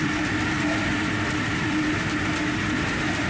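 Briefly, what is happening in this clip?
Large circular sawmill blade spinning at speed without cutting: a steady mechanical whine over a hum, unchanging throughout.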